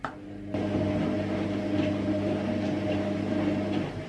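A steady electrical hum with a low drone cuts in abruptly under a second in and drops away near the end, with a single click just before it starts.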